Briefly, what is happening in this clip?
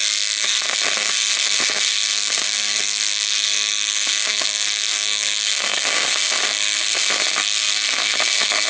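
AC TIG welding arc on aluminum from an AHP TIG welder.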